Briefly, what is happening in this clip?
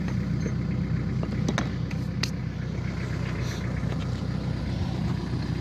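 A vehicle engine idling steadily.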